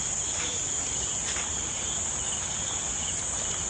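Steady chorus of night crickets, a continuous high-pitched trill.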